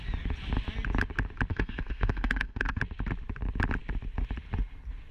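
Wind buffeting the microphone of a bicycle-mounted GoPro, a heavy low rumble, with a rapid, uneven run of clicks and rattles as the bike rolls over rough, cracked asphalt.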